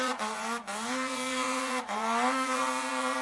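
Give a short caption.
Arctic Cat snowmobile engine at full throttle on a steep climb, revving up and down in surges as the track grabs and spins.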